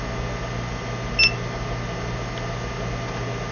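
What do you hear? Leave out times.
Steady low mechanical hum, with faint clicks as the multimeter probes are worked into the plastic diagnostic test plug.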